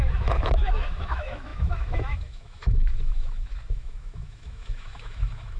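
Voices talking for the first half or so over a low rumble of wind and water on a camera mounted on the front of a river paddleboard. A sudden low thump comes about two and a half seconds in.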